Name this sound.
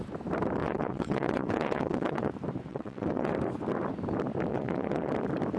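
wind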